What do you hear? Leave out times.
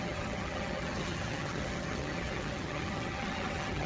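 Historic electric tram running along its rails, heard from inside the wooden passenger car: a steady low rumble of wheels on track with a constant motor hum.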